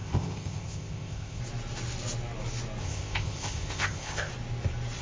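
Paper trading cards being shuffled and flipped through by hand: faint, scattered slides and clicks of card stock over a steady low hum.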